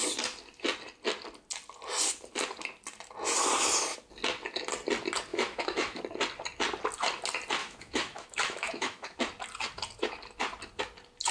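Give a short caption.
Close-up mouth sounds of eating spicy green onion kimchi and black bean instant noodles: steady chewing with wet crunches, broken by a few louder slurps.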